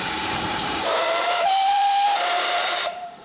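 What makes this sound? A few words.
steam locomotive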